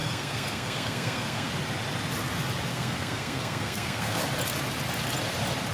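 Steady outdoor background noise: an even hiss over a low rumble, with a few faint clicks about two and four seconds in.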